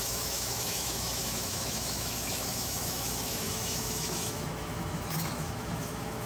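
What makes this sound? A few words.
water tap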